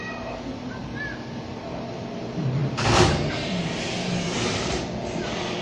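An animal's cry, loud, starting about two and a half seconds in and lasting about two seconds, with faint short high chirps before it.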